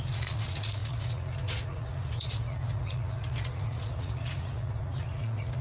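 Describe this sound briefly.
A steady low hum.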